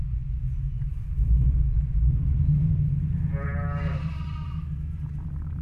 New Born Lambs in the lambing shed. - Bredenbury, herefordshire, UK
2 hour old lamb with its mother in the lambing shed with others. Recorded on the floor of the shed very close to the lamb and ewe with a Sound Devices MIx Pre 3 and 2 Beyer lavaliers.